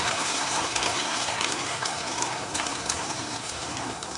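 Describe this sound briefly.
Batter sizzling in hot oil in a non-stick frying pan as it is ladled in and spread.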